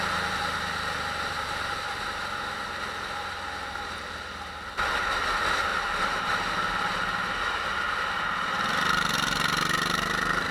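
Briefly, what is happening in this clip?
Honda VTX 1800's big V-twin engine pulling away and accelerating.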